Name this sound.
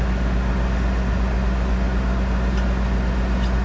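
motor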